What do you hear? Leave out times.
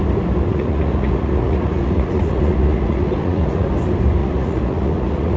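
Passenger train running through a station, heard from inside the carriage as a steady low rumble.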